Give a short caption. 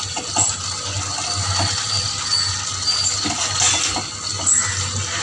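Metal ladle stirring vermicelli through hot water in a metal pan: a wet sloshing with irregular clinks and scrapes of the ladle against the pan.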